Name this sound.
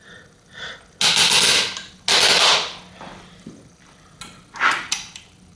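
metal parts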